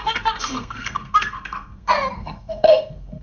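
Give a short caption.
Laughter in several bursts.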